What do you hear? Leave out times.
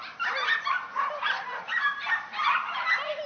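Many dogs barking and yipping without pause, the barks overlapping one another.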